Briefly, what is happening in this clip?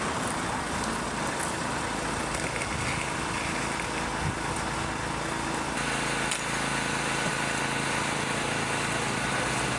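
A small engine running steadily, with outdoor background noise.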